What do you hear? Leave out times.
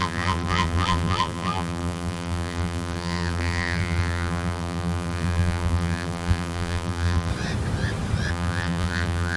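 A gull calling.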